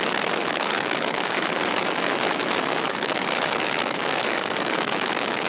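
Steady, even rushing hiss of storm wind and rain around a moving car.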